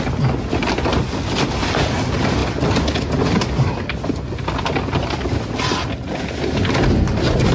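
Heavy plastic grain-bag sheeting rustling and crinkling in irregular bursts as it is pushed, gathered and tucked by hand onto a grain bagger's metal tunnel.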